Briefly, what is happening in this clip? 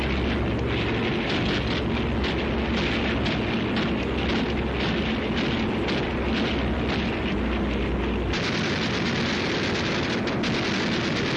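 Newsreel air-battle sound track: a dense rumble of aircraft engines and blasts.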